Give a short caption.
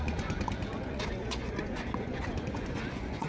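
Tennis racket striking the ball on an outdoor clay court.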